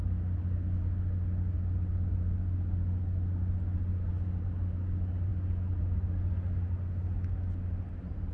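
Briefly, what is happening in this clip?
A steady low engine-like hum, like machinery or an idling engine running.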